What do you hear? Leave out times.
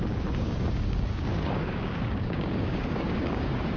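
Air rushing over the camera's microphone during a skydive.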